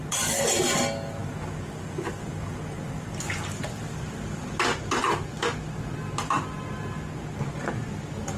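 A steel ladle and a bowl clinking and scraping against a kadai of masala gravy, with a few sharp clinks and clatters. The loudest come about half a second in and again around four and a half seconds in.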